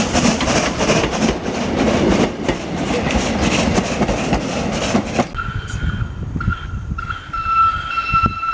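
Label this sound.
steam locomotive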